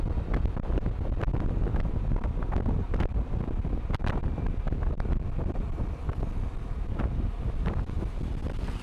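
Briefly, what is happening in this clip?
Heavy wind buffeting on the microphone of a camera riding on a moving Yamaha scooter, with the scooter's running engine and road noise underneath.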